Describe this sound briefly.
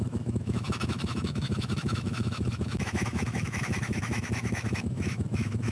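Felt-tip marker scratching across sketchpad paper in drawn strokes.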